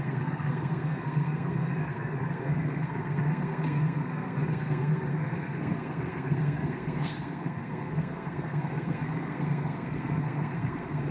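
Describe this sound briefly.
Fire engine's engine running steadily, a constant low hum.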